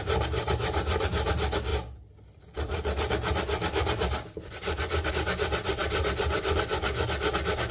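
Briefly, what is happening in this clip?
Coconut grated by hand on a metal grater: fast, continuous rasping strokes in long runs, broken by several short pauses.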